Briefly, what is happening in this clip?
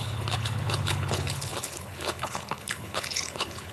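Close-up eating sounds: a person biting and chewing crunchy food.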